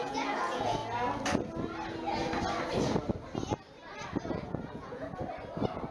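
Children's voices: several kids chattering and shouting at play, overlapping, with a brief drop in level a little past the middle.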